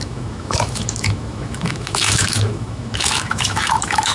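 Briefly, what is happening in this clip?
Hands working slime.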